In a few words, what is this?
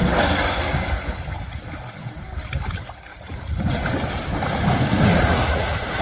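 water splashing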